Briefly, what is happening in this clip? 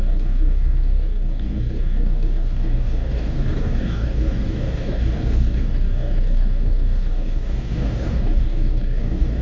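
Mercedes-Benz MB-trac tractor's diesel engine running steadily under way.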